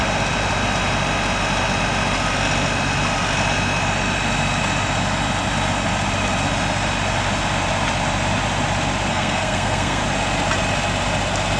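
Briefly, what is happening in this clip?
Diesel engine of an LS compact tractor running steadily, close by, as the tractor works its front-loader grapple on logs.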